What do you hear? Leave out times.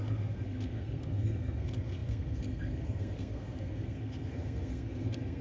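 Steady low rumble of a moving passenger train heard from inside the coach, with many small clicks and rattles over it. Faint voices come and go in the background.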